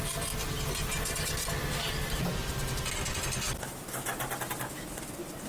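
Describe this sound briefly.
Dressmaking scissors cutting through folded fabric in a run of quick, faint snips.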